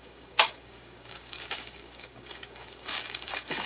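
A small plastic zip bag crinkling as it is handled, with one sharp crackle just under half a second in and a short run of crinkles near the end.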